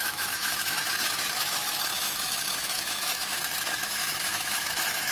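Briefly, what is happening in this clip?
Panasonic MX-GX1021 countertop blender switched on and running steadily at speed, chopping pieces of lemon peel with a little water.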